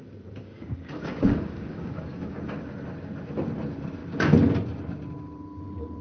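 Two dull clunks about three seconds apart, the second the louder, then a steady hum sets in near the end.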